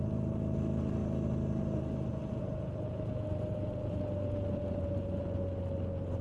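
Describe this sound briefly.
Exhaust of a 2019 Triumph Street Scrambler's 900 cc parallel twin under way at road speed.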